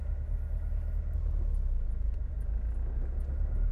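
Porsche 356 Carrera 2's air-cooled four-cylinder boxer engine and road noise while driving, a steady low rumble.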